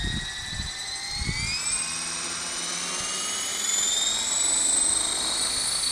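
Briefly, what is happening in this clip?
Electric RC helicopter spooling up.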